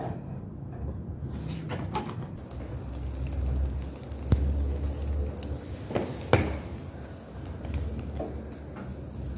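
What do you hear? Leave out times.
Lamb kebabs sizzling over a charcoal grill, with a soft hiss and scattered pops and crackles from the coals and dripping fat.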